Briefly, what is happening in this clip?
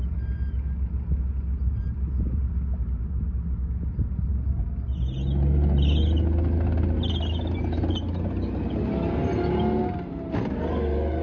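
Heavy off-road vehicle engine running with a steady low drone.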